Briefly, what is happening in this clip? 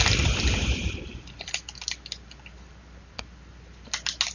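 Paper wrapper of a 1991 Fleer basketball card pack being torn open and crumpled by hand.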